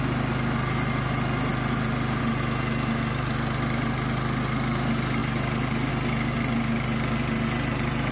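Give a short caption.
Small gasoline engine of a Clarke model 50 portable bandsaw mill running steadily as the mill saws white pine.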